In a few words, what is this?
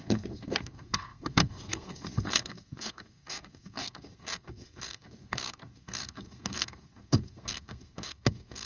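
ratchet wrench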